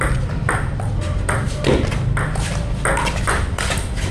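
Table tennis rally: the celluloid ball clicks sharply off paddles and the table, about two to three hits a second, with one louder hit about one and a half seconds in.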